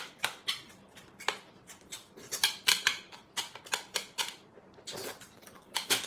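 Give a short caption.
A man eating boiled dumplings.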